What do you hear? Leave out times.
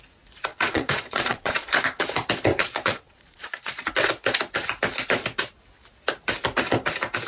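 Tarot cards being shuffled and handled by hand.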